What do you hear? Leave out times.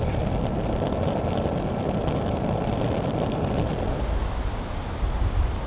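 Wood logs burning in a small mesh-sided portable fire pit, with a scatter of faint crackles over a steady low rumble.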